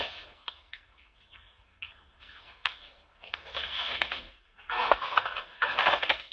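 Irregular rustling and crackling with scattered sharp clicks, growing louder in bursts from about three and a half seconds in.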